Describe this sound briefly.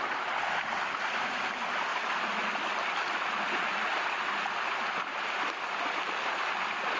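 Steady, loud rush of churning water, with netted milkfish thrashing and splashing in the shallow pond water.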